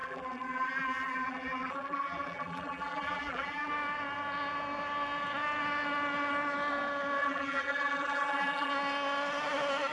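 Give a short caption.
Radio-controlled racing powerboat's engine.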